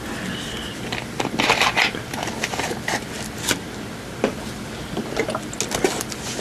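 A plastic drink bottle being handled: quiet crinkles and clicks of the bottle, the loudest about one and a half seconds in.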